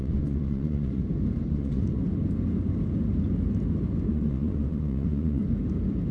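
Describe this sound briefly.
Boeing 737 cabin noise heard from a window seat: a steady low rumble of the jet engines and the airliner rolling along the ground.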